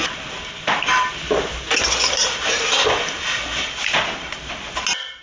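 A metal serving spoon clinking and scraping against a stainless steel pot and a ceramic serving dish as lamb sauté is spooned out, in a handful of separate clinks. The sound cuts off abruptly near the end.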